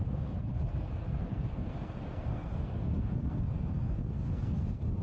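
Wind buffeting the microphone, over the low rumble of a Boeing 787-9's jet engines as the airliner rolls along the runway.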